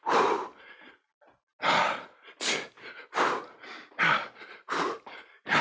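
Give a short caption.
A man breathing hard through his mouth as he catches his breath after sprinting.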